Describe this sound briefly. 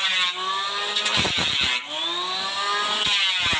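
Electric hand planer running and shaving the surface of a wooden board.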